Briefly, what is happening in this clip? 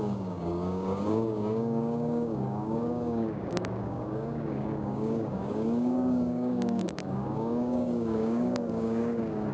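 Lynx Commander snowmobile engine running under constantly changing throttle while plowing through deep powder.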